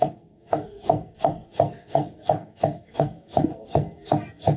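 Knife mincing an onion on a wooden cutting board: steady, evenly spaced chopping strokes, about three a second.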